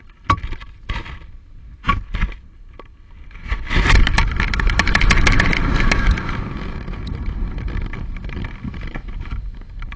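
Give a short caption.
Wind buffeting a camera hung from a kite line, with many sharp clicks and rattles from its suspension rig.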